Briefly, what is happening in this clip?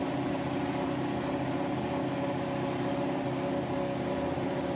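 Aprilia RS-GP MotoGP bike's V4 engine running at a steady idle while the bike stands on its paddock stands.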